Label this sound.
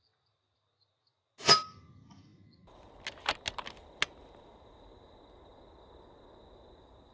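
air rifle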